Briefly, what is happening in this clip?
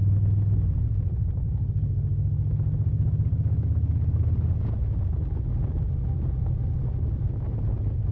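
Harley-Davidson motorcycle engine running at riding speed.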